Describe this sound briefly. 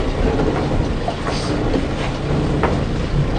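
Outboard motor idling as a steady low rumble.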